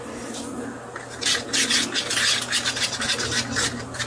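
A stir stick scraping quickly and irregularly against the inside of a cup as thick acrylic paint is mixed, faint, starting about one and a half seconds in.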